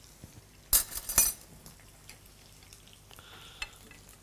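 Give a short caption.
Metal kitchen tongs and a utensil clinking against a pan and a plate while food is lifted out and plated.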